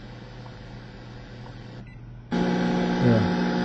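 Grundig 750 shortwave receiver giving faint steady static, dropping out for a moment about two seconds in as it is retuned, then a loud steady buzzing hum comes in: band noise on 10 MHz with no WWV signal to be heard.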